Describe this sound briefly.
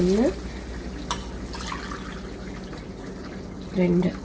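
Water being added to a pressure cooker of hot, oily chicken masala.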